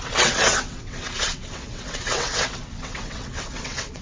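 Gift wrapping crinkling and rustling as a small wrapped gift is opened by hand, in about four short bursts.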